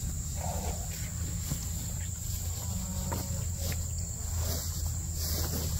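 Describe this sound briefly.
A steady, high-pitched chorus of insects in a grass field, with a few faint rustles.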